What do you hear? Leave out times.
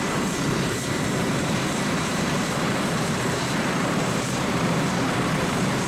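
Airbus H145 D3 helicopter running on the ground with its twin Safran Arriel 2E turboshaft engines and five-blade main rotor turning: a loud, steady turbine whine over constant rotor and engine noise.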